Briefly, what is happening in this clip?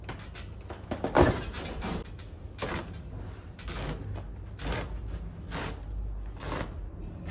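Black fabric dust cover being ripped off the underside of a sofa frame.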